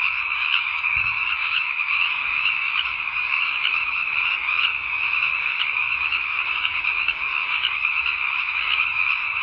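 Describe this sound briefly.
A steady, dense chorus of small calling animals, unbroken and unchanging in level, like a night-time frog chorus.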